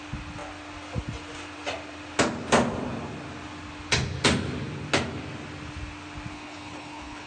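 Hand slapping and tapping ceramic wall tiles to bed them on the wall: about eight sharp knocks, the loudest in two close pairs near the middle, over a steady low hum.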